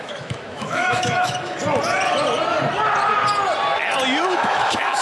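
Basketball being dribbled on a hardwood court during live play in an arena, with voices from the players and crowd around it.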